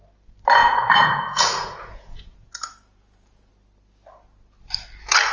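Clicks and knocks of demonstration equipment being handled and set down on a wooden desk. They come in two spells, with a near-silent gap of a couple of seconds between them.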